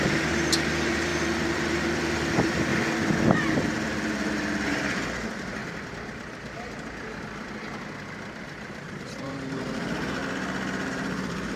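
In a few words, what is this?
car engine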